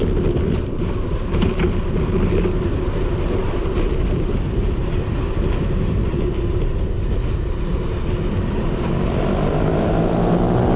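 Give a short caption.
Steady wind rush and rolling noise on a bicycle-mounted action camera's microphone while riding.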